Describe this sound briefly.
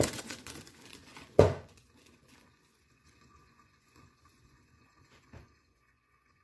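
Pot of boiled rice and its hot cooking water tipped into a plastic colander in a sink.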